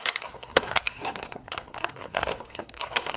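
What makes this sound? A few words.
plastic packaging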